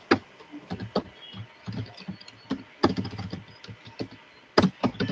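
Computer keyboard typing: a run of irregular key clicks, with a couple of louder clicks near the end.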